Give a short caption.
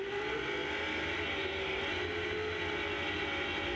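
Monster truck engine revving hard, heard from inside the cab.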